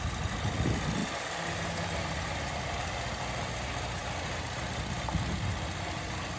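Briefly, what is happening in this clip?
Massey-Harris Pony tractor's small four-cylinder Continental engine running steadily at low speed as the tractor drives along.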